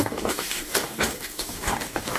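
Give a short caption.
Folded glossy paper poster being unfolded by hand: irregular rustling and crackling of the paper.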